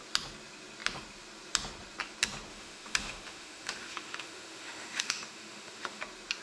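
Irregular sharp metal clicks and taps of a screwdriver blade prying and scraping inside the bore of an old hydraulic shop press, working out the worn leather cup packing.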